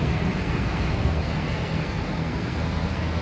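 A steady low hum with no distinct knocks or clicks.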